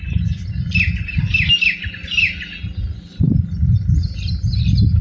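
Small birds chirping in quick runs of short, falling high notes, over an irregular low rumble with a single thump about three seconds in.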